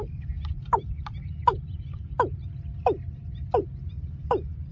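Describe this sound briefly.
Watercock calling.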